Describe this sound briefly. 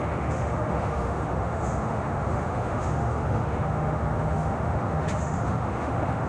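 Steady outdoor background noise with short, high bird chirps scattered through it.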